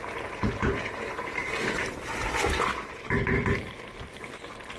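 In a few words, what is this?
stirring pot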